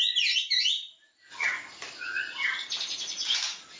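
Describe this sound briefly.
White-rumped shama singing loudly.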